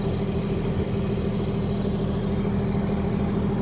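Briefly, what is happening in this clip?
An engine idling steadily with a fast, even low throb, its pitch unchanging throughout.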